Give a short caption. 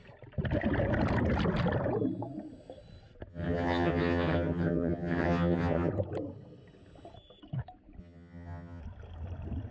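Scuba diver breathing through a regulator underwater: a thin hiss of inhaling.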